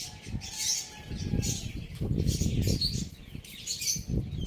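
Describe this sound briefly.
Chickens (young roosters and a hen) pecking and scratching through dry twigs and scraps on a concrete floor: many quick taps and rustles, with soft clucks now and then.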